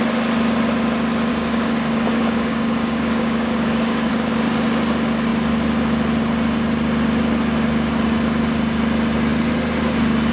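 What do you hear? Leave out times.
Cummins L10 diesel engine of a 1990 Champion 740A motor grader idling steadily.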